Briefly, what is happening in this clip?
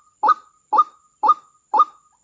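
White-breasted waterhen (ruak-ruak) calling, the female's call to a male.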